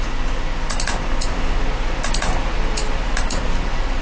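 A few sharp computer mouse clicks, some in quick pairs like double-clicks, over a low steady hum.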